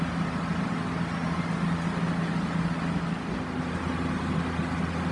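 National commercial-grade wall-mounted exhaust fan running steadily: a constant low hum over an even rushing noise.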